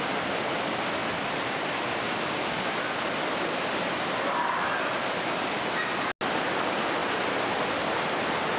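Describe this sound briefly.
Hammersbach mountain torrent rushing through a narrow rock gorge: loud, steady white-water noise from the stream and its falls.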